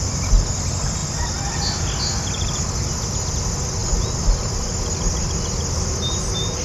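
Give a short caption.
Steady chorus of crickets and other insects in a rural field. A few brief, faint low thumps are heard.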